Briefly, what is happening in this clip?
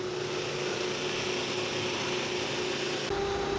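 Motorised shoe finishing machine running, its spindle spinning edge and buffing wheels with a steady, loud motor hum.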